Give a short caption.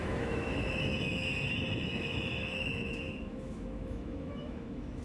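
Passenger train running, heard as a steady rumble.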